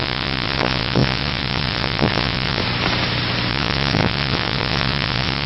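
Background noise of an old film soundtrack: a steady hiss and a low hum, with a few faint clicks and pops scattered through it.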